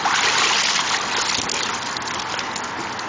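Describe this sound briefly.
Pool water trickling and splashing.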